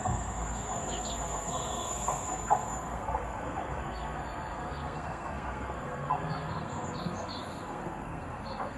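Small birds chirping in short, scattered calls over the low rumble of a West Midlands Railway Class 172 Turbostar diesel unit pulling away into the distance. The rumble fades as it goes, and a steady high whine cuts off about three seconds in.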